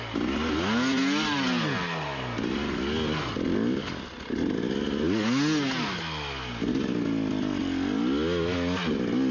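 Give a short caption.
Husqvarna TE 300 two-stroke enduro motorcycle engine revving hard and dropping back over and over.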